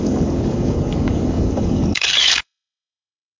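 Jet ski engine running at low speed, a steady low rumble mixed with water and wind noise. About two seconds in there is a short loud rush of noise, and then the sound cuts off suddenly.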